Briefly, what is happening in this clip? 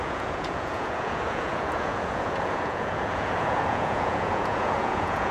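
Jet airliner engines running at an airport, a steady rush of noise that slowly grows louder.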